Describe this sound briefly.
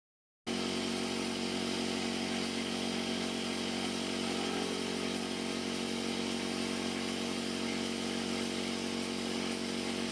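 Electric air compressor running steadily under a paint spray gun, with the hiss of air from the gun over a mechanical drone.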